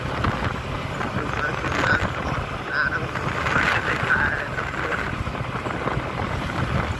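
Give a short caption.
Motorcycle engine running steadily at road speed, with wind rushing over the microphone.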